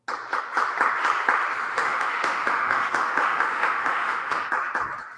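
A small audience applauding, with many hands clapping at once. It starts suddenly and dies away near the end.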